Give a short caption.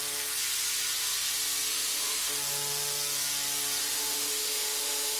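A 4,000 PSI pressure washer running steadily, its engine note under the loud hiss of the zero-tip water jet blasting a deer hide.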